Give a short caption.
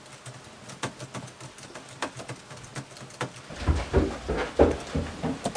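Laptop keyboard being typed on.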